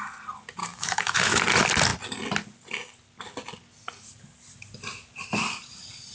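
Hot Cheetos being bitten and chewed close to the microphone: crunching that is loudest about half a second in, then softer scattered crunches.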